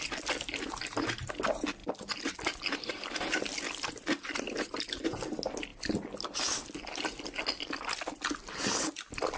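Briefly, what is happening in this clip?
Close-miked eating sounds.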